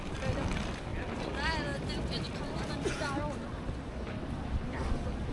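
Wind buffeting the microphone with a heavy low rumble, with voices of passers-by on a busy street rising over it a couple of times.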